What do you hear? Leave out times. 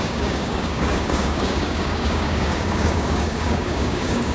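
Long freight train rolling past with a steady rumble.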